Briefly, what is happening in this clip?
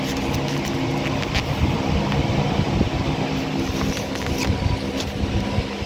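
Steady mechanical hum with several low droning tones that swell and fade, and a few short faint scratches.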